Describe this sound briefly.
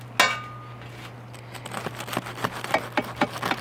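Knife sawing through the hard crust of a freshly baked Dutch-oven loaf: a run of crisp crackling crunches.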